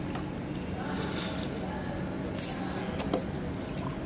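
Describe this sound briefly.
Water splashing and dripping onto chipped concrete as the surface is wetted before patching, in irregular splashes. A steady low hum runs underneath.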